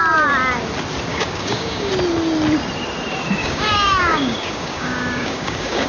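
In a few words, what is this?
children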